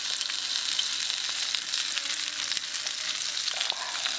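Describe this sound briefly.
Pork ribs sizzling as they fry in a hot black metal pan.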